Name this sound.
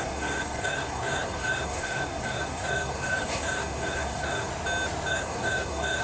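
car chime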